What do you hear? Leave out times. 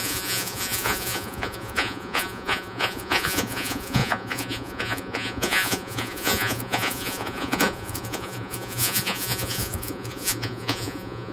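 Countertop ice maker running with a steady low hum.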